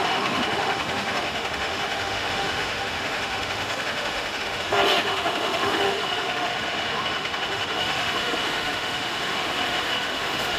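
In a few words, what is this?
lathe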